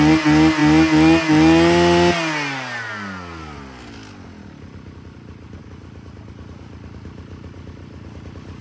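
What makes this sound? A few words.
brush cutter engine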